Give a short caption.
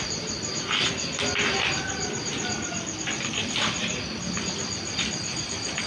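Insects chirping steadily and faintly in a high, fine pulse. A few short sharp clicks and rustles come from hands working a carcass on a plastic tarp.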